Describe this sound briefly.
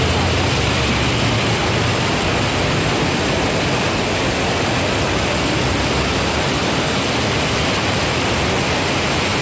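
Heavy rain pouring onto a paved road, a loud, steady hiss.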